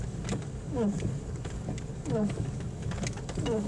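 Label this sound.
windscreen wiper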